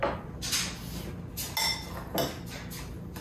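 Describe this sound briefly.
Eating utensils clinking against bowls and plates at a meal.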